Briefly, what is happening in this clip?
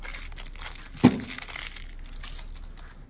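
Stack of Magic: The Gathering cards handled and flipped through, a continual papery rustle and slide with scattered sharp card snaps.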